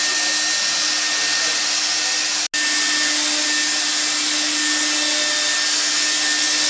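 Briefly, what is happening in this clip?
Electric handheld ULV cold fogger running continuously while spraying disinfectant mist: a loud, steady rush of air from its blower motor, with a constant low hum and a higher whine.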